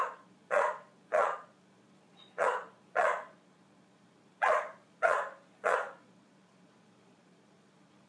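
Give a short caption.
A poodle barking at its own reflection: about two dozen short, sharp barks in bursts of one to four with pauses between. A faint steady low hum runs underneath.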